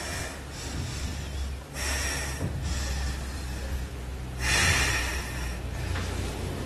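A woman breathing faintly, with slow audible breaths a couple of seconds apart, over a low steady hum.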